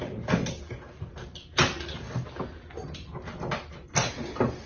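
Scattered clicks and knocks of wiring connectors and cables being plugged back in and pushed into an electric riding mower's battery compartment, the sharpest knock about one and a half seconds in.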